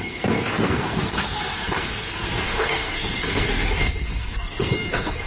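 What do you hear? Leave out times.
Fully automatic N95 cup mask machine running.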